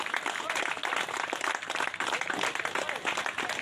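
A crowd applauding: many people clapping steadily together.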